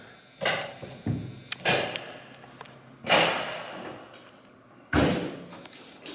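Four loud bangs on a door, roughly a second and a half apart, each echoing and dying away, with a few lighter knocks in between.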